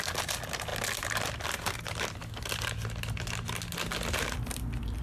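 A thin black plastic bag crinkling and rustling in the hands as it is pulled open to free a small figure, a dense run of crackles that thins out near the end.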